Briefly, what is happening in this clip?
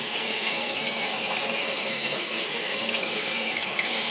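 Emergency eyewash station running steadily, its two streams of water spraying and splashing over a person's face.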